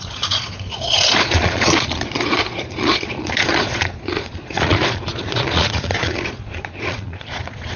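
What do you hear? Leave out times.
Lay's potato chips being bitten and chewed close to the microphone: irregular crisp crunches.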